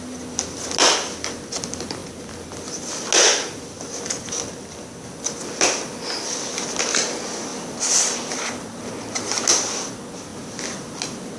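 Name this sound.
book pages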